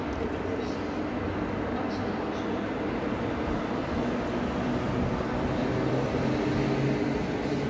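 NS class 1700 electric locomotive 1752 pulling away and passing close by, with a steady hum of several tones; a deeper hum joins about halfway through as the locomotive goes past and the coaches start rolling by.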